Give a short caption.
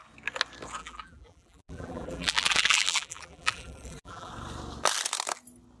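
A car tyre rolling over and crushing food and wrapped snacks, such as crispy wafer bars in plastic wrappers, on asphalt.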